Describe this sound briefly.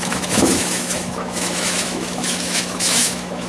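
Cardboard box and plastic packing rustling in several bursts as hands dig a cichlid stone out of its box.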